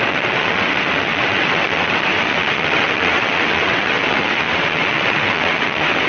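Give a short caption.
Heavy rain and a torrent of muddy flash-flood water rushing down a bank and across a road: a loud, steady rushing that never lets up.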